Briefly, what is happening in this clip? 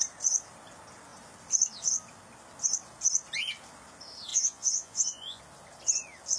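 Birds chirping.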